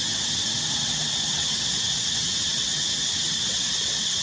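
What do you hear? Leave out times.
A loud, steady hiss with a low hum underneath, unchanging throughout.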